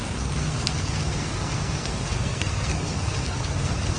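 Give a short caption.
Light rain falling, with a few faint scattered drop ticks over a steady low rumble.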